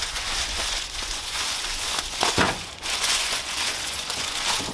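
Plastic wrapping crinkling and rustling as it is pulled open by hand, with a louder crackle about two and a half seconds in.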